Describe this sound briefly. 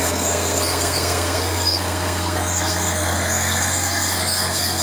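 Crawler tractor's diesel engine running steadily under load as it pulls a plow through the soil, with its steel tracks running. It gets gradually louder as the tractor comes close.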